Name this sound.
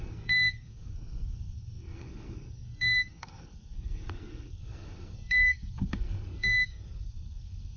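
warning beeper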